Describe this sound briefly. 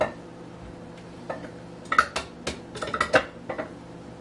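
Kitchenware handled off to the side.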